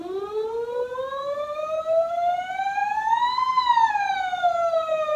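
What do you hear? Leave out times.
A woman's voice doing a vocal siren warm-up.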